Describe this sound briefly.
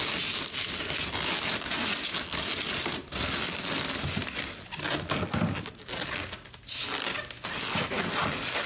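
Steady crinkling and rustling of balloons being handled and adjusted by hand, with a couple of brief lulls.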